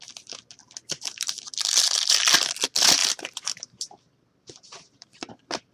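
Wrapper of a trading-card pack being torn open and crinkled, loudest for about a second and a half near the middle, among scattered small clicks and rustles of cards being handled.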